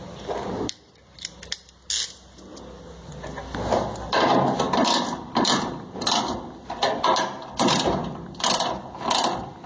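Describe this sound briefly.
Ratchet tool clicking as a screw on the dryer's gas burner bracket is turned.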